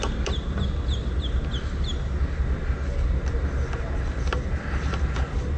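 Screwdriver clicking and scraping against the metal battery-cradle screw as it is driven in, with a few sharp clicks, the loudest near the end. A bird chirps in a quick run of short falling notes in the background.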